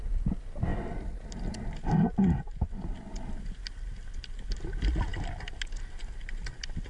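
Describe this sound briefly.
Underwater sound picked up by a camera in the sea: a constant crackle of small clicks over a wash of moving water, broken by several heavier thuds and surges.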